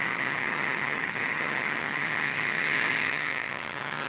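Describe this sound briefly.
Steady rushing noise of road traffic on a busy multi-lane avenue.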